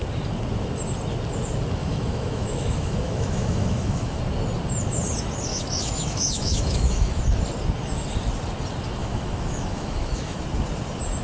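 Small songbirds chirping in short high notes over a steady low background rumble, with a quick burst of many high chirps about five and a half seconds in.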